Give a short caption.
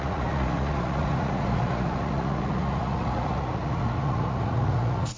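Vintage Crown fire engine's engine running as it drives slowly past.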